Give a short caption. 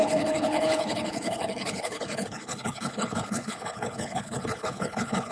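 Jeweler's saw cutting through a brass plate.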